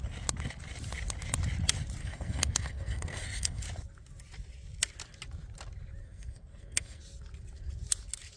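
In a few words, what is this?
hand saw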